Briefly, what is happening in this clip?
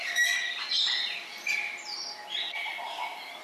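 A chorus of many birds chirping and calling over one another, busy and high-pitched throughout, with a few lower calls mixed in.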